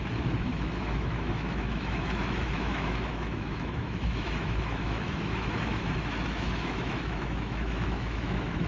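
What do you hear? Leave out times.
Steady rushing of a torrent of floodwater pouring down a road, with a low rumble of wind on the microphone.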